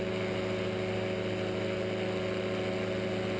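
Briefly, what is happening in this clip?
Powered parachute's engine running steadily at constant power in flight, heard close up from the pilot's seat: a loud, even drone with no change in pitch.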